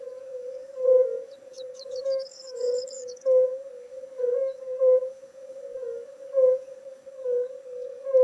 During the afternoon in a field close to the small village of Benesti, some toads are singing, accompanied by a light wind and some birds.
Recording by an ORTF Setup Schoeps CCM4 microphones in a Cinela Suspension ORTF. Recorded on a Sound Devices 633.
Sound Reference: RO-180710T05
GPS: 44.662814, 23.917906
Recorded during a residency by Semisilent semisilent.ro/